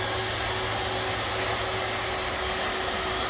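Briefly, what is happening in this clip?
Boeing 767-300ER's twin turbofan jet engines at taxi idle as the airliner taxies past.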